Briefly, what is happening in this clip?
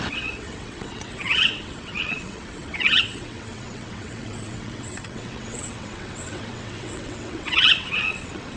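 Superb lyrebird calling: loud, short, sharply falling whistled notes in two clusters.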